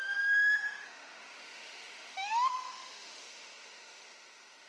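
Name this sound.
police siren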